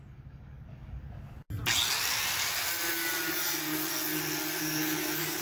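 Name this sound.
angle grinder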